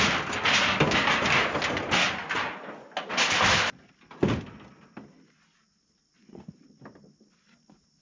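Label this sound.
sheet metal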